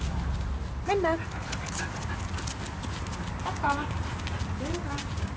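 Footsteps on asphalt as a person walks with a rough collie heeling at her side, the steps coming as light, even ticks. A few short, high, pitch-bending voice sounds come about half a second in and again around three and a half and four and a half seconds in.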